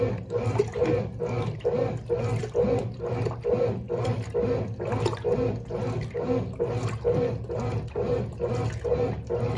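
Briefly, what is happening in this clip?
Brastemp Baby Mondial top-loading washing machine agitating during its soak cycle.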